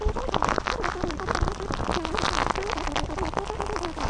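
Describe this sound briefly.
Dense, irregular crackling and crunching noise with many sharp clicks.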